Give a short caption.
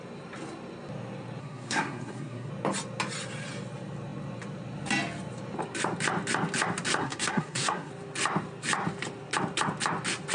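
Knife chopping on a cutting board.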